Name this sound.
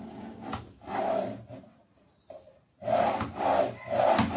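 wooden jig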